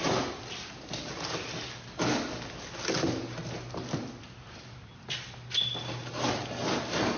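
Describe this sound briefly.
Plastic and packing-tape wrapping on a large parcel being cut, crinkled and pulled at: irregular rustles, crackles and sharp knocks, several of them loud, over a low steady hum.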